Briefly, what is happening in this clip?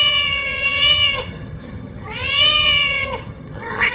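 Domestic cat meowing over and over.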